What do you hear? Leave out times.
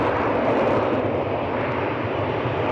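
Business-jet turbofan engines running on the airfield.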